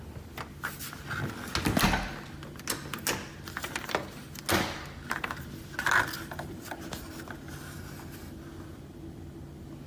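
A door being handled: its metal doorknob turning and its latch clicking, with a string of sharp clicks and knocks, the loudest about four seconds in.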